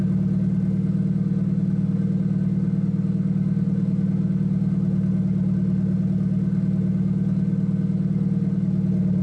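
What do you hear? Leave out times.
Turbocharged Honda D16 single-cam four-cylinder idling steadily.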